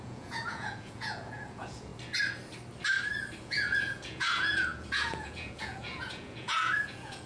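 Morkie puppies whimpering and yipping: a string of short, high-pitched cries at irregular intervals, about one or two a second.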